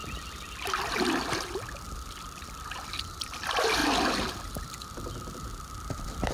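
Kayak paddle dipping into river water, two swishing, splashing strokes about three seconds apart, then a single sharp knock near the end.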